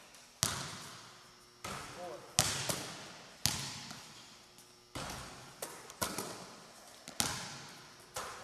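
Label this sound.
basketball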